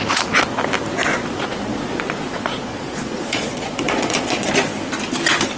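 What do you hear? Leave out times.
Irregular clicks, taps and light rattles of hands handling a CRT television's circuit board and its wires.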